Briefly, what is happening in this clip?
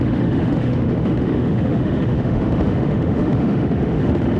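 Motorcycle engine running steadily at low road speed.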